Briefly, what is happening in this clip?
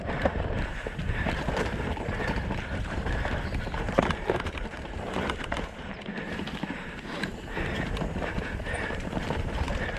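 Mountain bike descending a rough dirt forest trail at race pace: a continuous rattle and rumble of tyres, chain and frame over roots and dirt, with frequent sharp knocks from hits.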